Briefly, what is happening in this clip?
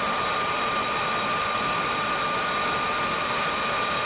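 Metal lathe running, plain-turning a bar of round stock down to diameter with a carbide tool: a steady high whine from the machine over the hiss of the cut.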